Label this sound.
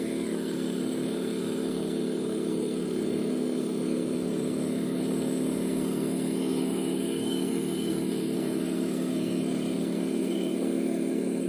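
engine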